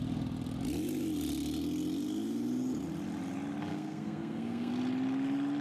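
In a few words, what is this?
sports car engine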